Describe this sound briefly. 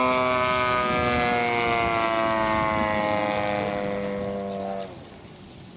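3W 70cc petrol engine and propeller of a 1/5-scale RC SBD Dauntless model running at speed on a low pass.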